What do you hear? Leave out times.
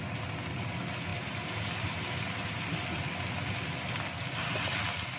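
Carrots and shallots sizzling in a hot wok as water is poured in, while a wooden spatula stirs them.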